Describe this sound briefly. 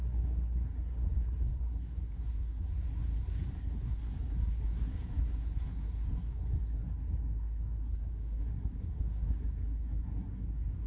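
A car driving along a road: a steady low rumble of engine and road noise.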